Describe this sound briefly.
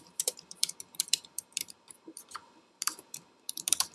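Typing on a computer keyboard: quick runs of keystrokes in three bursts with short pauses between them.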